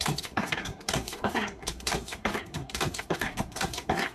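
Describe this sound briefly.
APS Striker 12 airsoft shotgun being unloaded. Repeated trigger pulls click its spring-wound drum round one position at a time while the push rod knocks the shells out to clatter onto a wooden bench.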